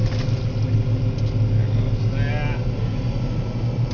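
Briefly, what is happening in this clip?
Combine harvester running, heard from inside its cab: a steady, even low drone from the engine and machinery.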